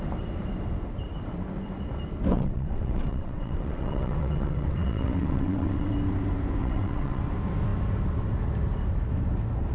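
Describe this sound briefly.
A vehicle driving on a dirt gravel road: a steady rumble of engine and tyres on the loose surface.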